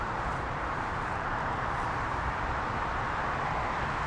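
Steady roar of highway traffic: a continuous even rush of tyre and engine noise with no single vehicle standing out.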